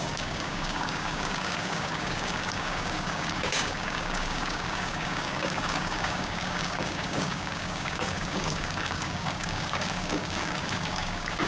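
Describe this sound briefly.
Curry stew simmering in a frying pan, a steady sizzle with small popping bubbles, while a wooden spatula stirs it. There are a few sharp knocks against the pan.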